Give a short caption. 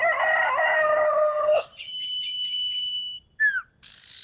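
Caged ioras (sirtu and cipoh) calling.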